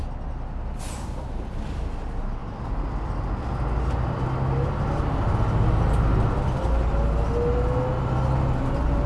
Poznan, Gorczyn, Glogowska Street, on the bus - bus ride towards Gorczyn bus depot
a short ride on an articulated bus, which cracks, rattles, squeal, grinds while it's moving and turning. conversations of passengers.
Poznan, Poland, 17 July 2013